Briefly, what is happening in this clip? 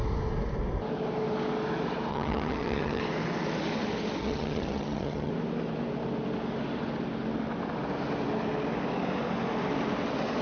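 Sea-Doo GTX jet ski engines running, with water and wind noise on the microphone.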